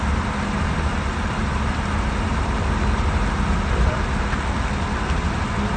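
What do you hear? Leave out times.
Vehicle engines idling close by, a steady low rumble.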